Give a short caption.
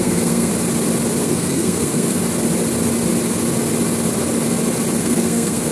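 Refrigeration unit of a stainless-steel commercial refrigerator running with a steady low hum and rush, unchanging throughout, as the cabinet cools down from warm.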